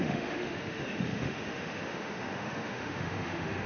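A pause in the speech, filled by a steady, even background noise of an open-air venue with no distinct event.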